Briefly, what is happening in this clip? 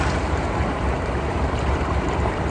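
Shallow river running over rocks, a steady wash with a low rumble underneath.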